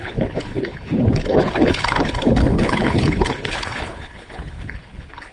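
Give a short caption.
Mountain bike ridden over rough dirt and rock: wind rushing over the microphone, the tyres rolling and the bike rattling with many irregular knocks.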